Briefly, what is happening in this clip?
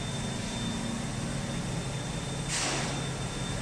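Containerised incinerator machinery running with a steady low hum and a faint high whine.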